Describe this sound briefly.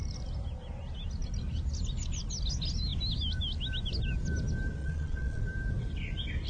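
Red-breasted parakeets calling.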